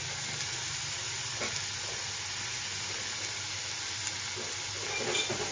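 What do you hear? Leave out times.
Carrot and potato filling frying in a steel kadai on a gas stove, sizzling steadily over a low hum.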